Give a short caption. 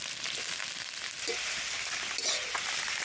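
Sliced onions and green chillies sizzling steadily in hot oil in a steel kadai.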